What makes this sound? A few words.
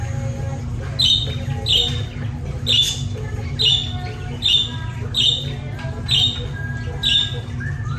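parrot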